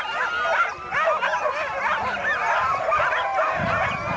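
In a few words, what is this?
sled dogs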